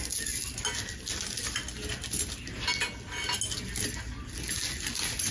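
Small metal jewellery pieces clinking and ticking against each other as they are handled, in faint, scattered light clicks.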